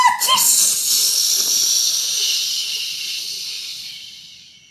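A woman's voice acting out an enormous sneeze, "aaaatx iiisss": a high, held "aaa" cuts off in a sharp "tx" about half a second in. A long loud "iiisss" hiss follows and slowly fades away over about four seconds.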